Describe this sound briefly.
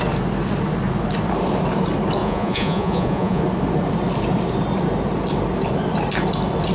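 A person eating rice and fish close to the microphone: chewing, with many small wet mouth clicks and smacks at irregular moments, over a steady low hum.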